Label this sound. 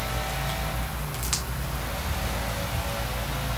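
dumbbell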